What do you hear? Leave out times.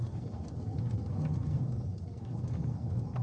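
Gusty storm wind buffeting the van and the microphone: a low rumble that swells and eases in gusts, with faint ticks of rain.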